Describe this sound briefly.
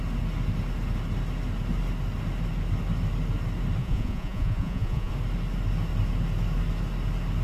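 Steady low rumble of an idling engine, holding level with no change in pitch.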